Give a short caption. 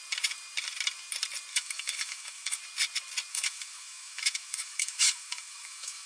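A knife cutting soft cooked potato on a glass plate, the blade clicking and tapping against the glass in quick irregular strokes.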